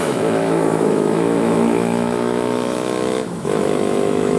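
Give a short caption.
Engines of several cars and a light truck taking a steep hairpin bend one after another, their pitch rising and falling as they change throttle through the curve.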